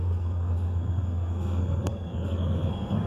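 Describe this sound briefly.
Cabin noise of a Konstal 105NWrMp tram with Protram traction motors running along the track: a steady low hum over an even rumble of wheels on rails.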